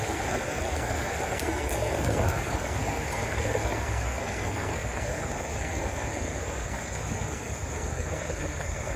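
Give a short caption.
Shallow creek current running over a rippled bed, a steady rush of water, with an occasional faint click.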